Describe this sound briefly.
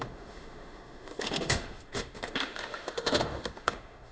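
Skateboards rolling and riding ramp edges, with a string of sharp clacks and knocks from wheels, trucks and boards striking the ramps.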